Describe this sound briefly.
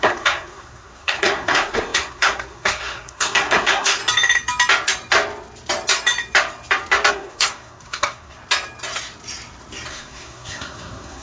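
Metal hibachi spatula and fork rapidly clacking and scraping on a steel griddle top as fried rice is chopped and mixed, over a steady sizzle of frying rice.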